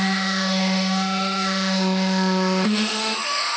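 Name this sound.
multi-tool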